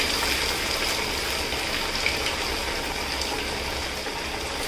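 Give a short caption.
Chana dal vadas deep-frying in very hot oil in a kadai: a steady sizzle with scattered light crackles.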